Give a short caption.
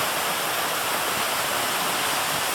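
Steady, loud rushing hiss of a running IS glass bottle-forming machine in production.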